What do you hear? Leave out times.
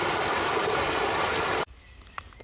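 A small woodland stream trickling and gurgling steadily.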